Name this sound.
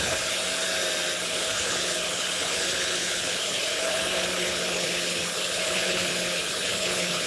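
orbital sander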